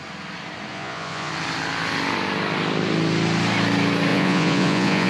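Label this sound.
car engine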